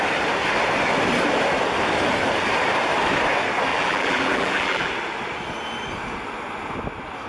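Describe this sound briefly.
Lucknow Shatabdi Express passing at high speed, around 130 km/h.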